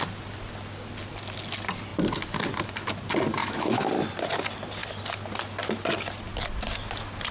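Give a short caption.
Fingers mixing Stone Fix rock-adhesive powder and water into a slurry in a plastic tub.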